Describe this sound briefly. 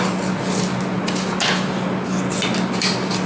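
Scissors cutting paper.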